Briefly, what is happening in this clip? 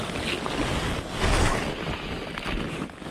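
Wind buffeting the microphone and jacket rustling through a spey cast with a two-handed fly rod.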